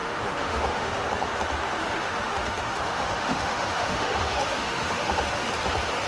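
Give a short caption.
HO-scale model train running along the track and passing close by.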